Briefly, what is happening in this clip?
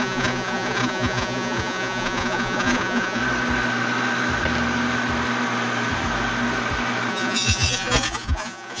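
Countertop electric blender running steadily, mixing a batter of milk, eggs, oil and flour.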